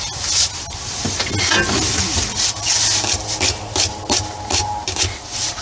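Scattered faint clicks and rustles over a low steady hum, with no speech.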